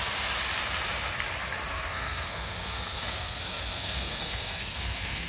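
Steady outdoor noise: an even hiss over a low, fluctuating rumble, with no distinct events.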